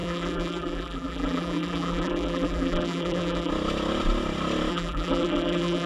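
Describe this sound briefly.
KTM 500 dirt bike's single-cylinder four-stroke engine pulling hard on a loose, rocky climb, its pitch rising and falling with the throttle.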